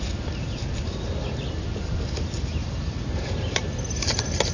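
A few small clicks near the end as a coil spring is hooked onto the eye of a screw-in awning anchor auger, over a low steady outdoor background.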